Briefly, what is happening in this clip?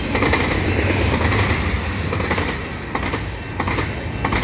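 Canadian Pacific freight train led by GE ES44AC diesel locomotives approaching, its horn holding a long chord over the engine rumble and growing louder.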